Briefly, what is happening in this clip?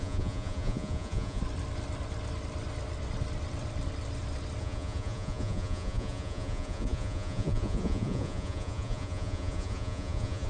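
Rice combine harvester's engine running steadily while its unloading auger pours paddy grain into a lorry, a constant low mechanical hum.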